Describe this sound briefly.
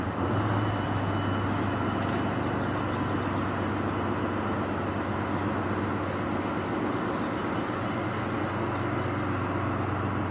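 Diesel engine of a DR1A diesel multiple unit running steadily as the train pulls away and recedes.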